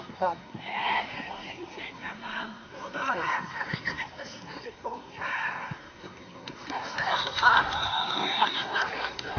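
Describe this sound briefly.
Several high voices calling out on a football pitch, short overlapping shouts with no clear words.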